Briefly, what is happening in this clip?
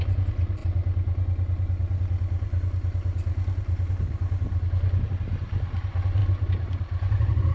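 Honda Transalp motorcycle engine running under way, a steady low drone whose pitch rises and falls a few times with the throttle.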